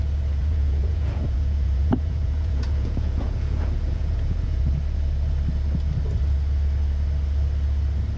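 Steady low rumble aboard a sailing yacht under way, with a few light clinks of a spoon against a soup bowl. The rumble drops off abruptly near the end.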